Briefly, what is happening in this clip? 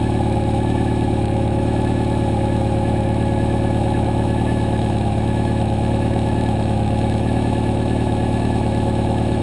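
Motorcycle engine running steadily at low revs.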